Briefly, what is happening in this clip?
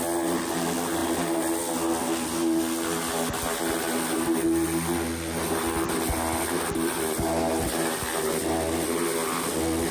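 Pressure washer running, its wand spraying a jet of water onto a bare cast-iron Chrysler 340 engine block to rinse off the alkaline degreaser, over a steady pump hum.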